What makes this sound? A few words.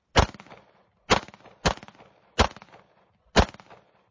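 gunshot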